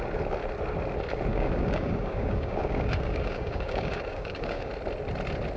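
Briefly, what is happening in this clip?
Wind buffeting the microphone of a moving bicycle, gusting unevenly over a steady rush of tyre and road noise.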